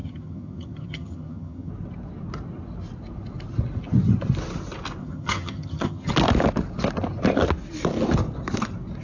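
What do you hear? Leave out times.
Handling noise from a small plastic toy helicopter and the phone filming it.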